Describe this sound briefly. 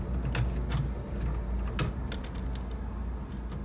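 Hand screwdriver driving screws back into the metal hard-drive bracket of an all-in-one PC: scattered small clicks and taps of metal on metal, irregular, over a faint low rumble.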